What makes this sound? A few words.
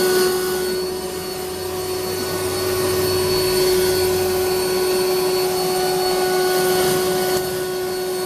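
leaf blower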